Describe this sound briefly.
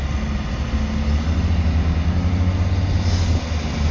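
Military convoy vehicles' engines running as they drive past one after another.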